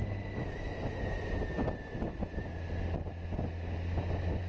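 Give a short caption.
Motorcycle cruising at road speed: wind rushing over the microphone.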